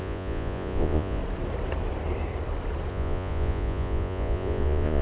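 Wind buffeting the microphone over the steady rush of river water running through riffles, with a faint steady hum coming in near the end.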